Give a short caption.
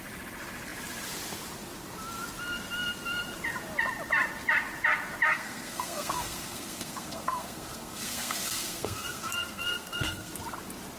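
Turkey yelps.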